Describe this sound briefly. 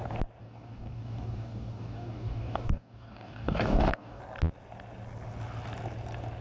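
Handling noise of a spinning rod and reel.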